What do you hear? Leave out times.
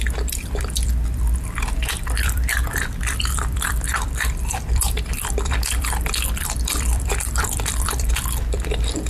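Close-miked sounds of a person chewing food: wet, crackling mouth sounds and small crunches over a steady low hum, with one sharp click late on.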